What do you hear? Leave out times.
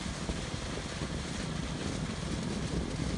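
Car driving slowly over a leaf-covered road.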